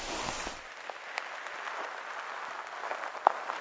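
Close-up rustling of cloth and a body shifting position as the listener turns over onto the other side, recorded binaurally. It is fullest for about the first second, then settles to a faint hiss with a few small crackles.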